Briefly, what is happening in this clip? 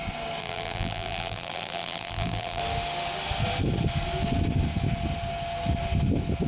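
Blade 250 CFX electric model helicopter's motor and rotors running with a steady high whine as it hovers.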